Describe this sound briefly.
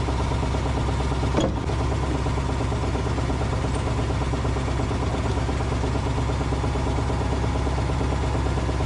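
An engine running steadily, a constant mechanical drone that does not change.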